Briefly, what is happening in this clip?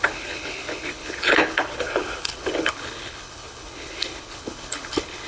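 Light metal clicks and clinks as a gear and its small housing are handled and fitted onto the engine.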